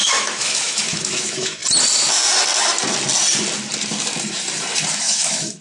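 Thin plastic packing bag crinkling and rustling as hands handle a water heater and pull it out of its box, with rubbing against cardboard and polystyrene foam packing. The loudest crackle comes about one and a half seconds in, and the sound drops out briefly near the end.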